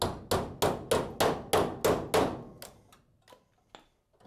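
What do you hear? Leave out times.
Right-angle die grinder with a small cutoff wheel notching rusty sheet steel.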